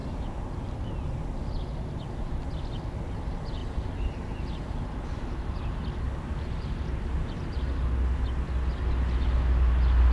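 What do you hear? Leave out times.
Road traffic passing over a bridge.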